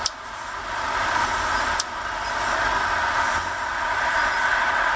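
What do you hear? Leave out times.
Road traffic: a motor vehicle engine running steadily.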